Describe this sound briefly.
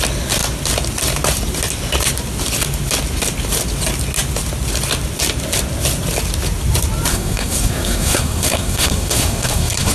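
Tarot cards being shuffled by hand.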